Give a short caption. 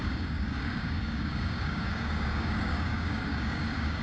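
Enduro dirt bike engine running steadily at speed on a gravel track, heard from the rider's own bike.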